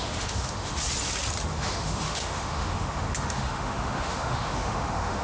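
Footsteps on a garden path, heard as scattered light clicks and taps over a steady low rumble on a phone microphone.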